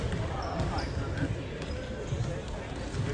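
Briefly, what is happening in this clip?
Several basketballs bouncing on a hardwood gym floor in a large gym, short sharp strikes over a steady rumble, with indistinct chatter from spectators.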